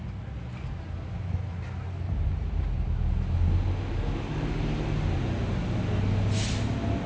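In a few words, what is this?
vehicle engine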